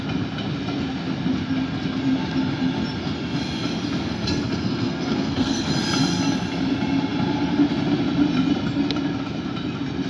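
Covered freight wagons of a mixed freight train rolling past: a steady rumble of steel wheels on the rails, with a faint high squeal from the wheels about five and a half seconds in.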